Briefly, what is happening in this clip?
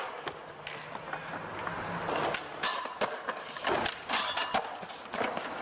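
Skateboard rolling over a tiled plaza, the wheels rumbling and clacking over the tile joints with a string of sharp knocks.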